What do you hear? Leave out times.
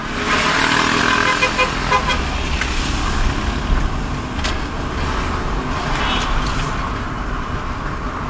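Car driving slowly through town streets, its engine and tyre noise heard from inside the cabin.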